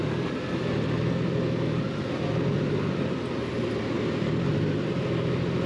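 Motorcycle engine running steadily at low speed, a continuous low drone.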